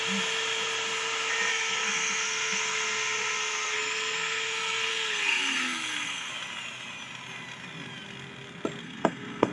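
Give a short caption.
Electric angle grinder with a thin cutting disc running at steady speed, grinding at a stainless-steel wire fish hook.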